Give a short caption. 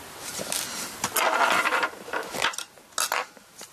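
Close handling sounds of hand-sewing a zori's front toe thong with needle and thread: scattered light clicks, rustles and thread being drawn through, with a few sharper ticks.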